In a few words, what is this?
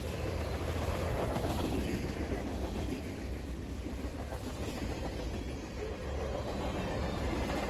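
freight train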